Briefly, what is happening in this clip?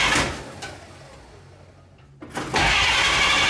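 1946 Dodge Power Wagon's flathead six-cylinder engine being cranked on the starter in four separate tries, just after a tune-up with new points, condenser, cap, rotor and plugs.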